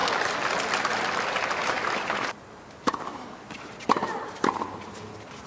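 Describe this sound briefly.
Tennis ball struck back and forth in a hard-court doubles rally, with shoes squeaking.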